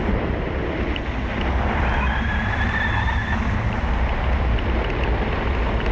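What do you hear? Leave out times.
Steady wind rushing over the microphone of a camera mounted on a hang glider's wing as it glides low over the surf and down toward the beach to land.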